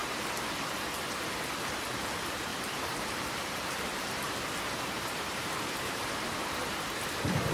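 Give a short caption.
Steady rain falling.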